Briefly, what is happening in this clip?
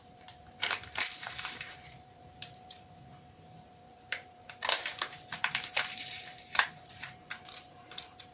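Plastic sachet of sugar sprinkles crinkling and rustling in four short bursts, with a few sharp clicks, as sprinkles are taken out and scattered over iced Easter cakes.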